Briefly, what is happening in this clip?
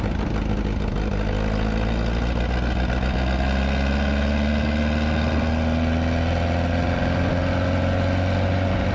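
Dune buggy engine running under way.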